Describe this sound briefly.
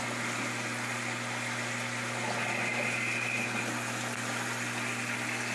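Aquarium equipment running: bubbling water from air-driven sponge filters over a steady low hum.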